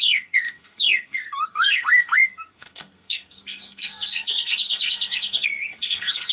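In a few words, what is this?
songbird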